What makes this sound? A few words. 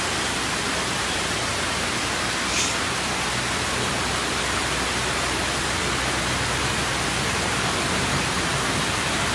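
noise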